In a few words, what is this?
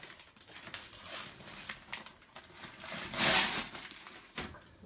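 wrapping paper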